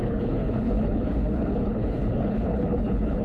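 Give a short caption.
Seoul Subway Line 4 electric train departing, its cars running close past with a loud, steady rumble.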